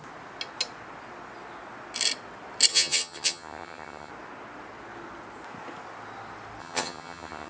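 Light metallic clicks and clinks, clustered about two and a half seconds in, as a hand-plane blade and a nut are set and fitted onto a wooden block, over a steady hiss of room noise. The sound cuts off abruptly near the end.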